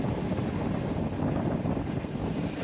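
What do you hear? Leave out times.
Passenger train running at speed, heard from inside the rear guard's coach: a loud, steady rumble and clatter of wheels on the track.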